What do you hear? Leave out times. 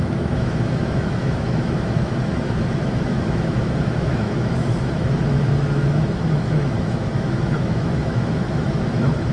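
Steady airflow noise and engine drone inside a jet's flight deck at cruise altitude.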